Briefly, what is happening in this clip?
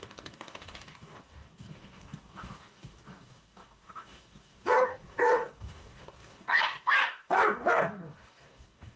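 A dog barking during play, in short runs of two or three barks.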